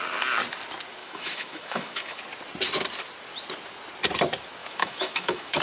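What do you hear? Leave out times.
Kittens' paws pattering and scrabbling on concrete and old wooden boards as they play: faint, irregular light taps and scuffs.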